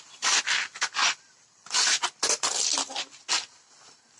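Velcro straps on an inline skate being ripped open and pressed shut, a run of about five short ripping sounds with brief gaps.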